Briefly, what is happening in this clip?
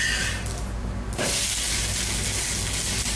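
Adai batter sizzling on a hot dosa tawa.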